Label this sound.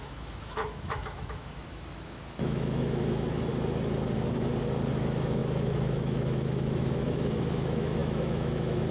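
lawn tractor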